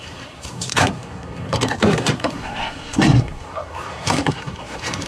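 A handful of sharp clicks and clunks from a truck's tailgate and the lock of a wooden truck-bed camper door being opened with keys, about one a second, the loudest about two and three seconds in.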